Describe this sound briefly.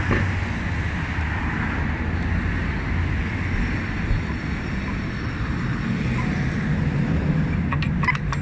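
City street traffic: steady road noise of cars passing.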